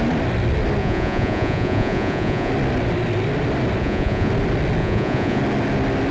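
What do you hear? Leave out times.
A small toy camera drone heard from its own onboard camera in flight: a loud steady buzz of its motors and propellers, the pitch shifting up and down as the throttle changes, with wind noise on the microphone.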